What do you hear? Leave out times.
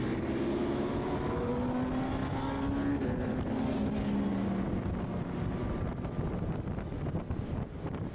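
Honda Gold Wing GL1500's flat-six engine running under load on the move, its pitch climbing and dropping repeatedly as the throttle is worked.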